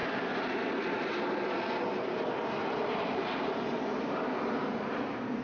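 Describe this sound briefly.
Twin-engine jet airliners climbing out after takeoff: a steady, loud jet engine noise with a whine that falls slowly in pitch as the aircraft draws away.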